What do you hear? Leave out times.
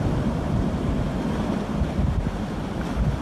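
Surf washing and foaming over shoreline rocks, with strong wind buffeting the microphone in uneven gusts.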